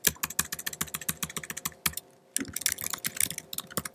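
Typing on a laptop keyboard: two quick runs of key clicks with a short pause about two seconds in.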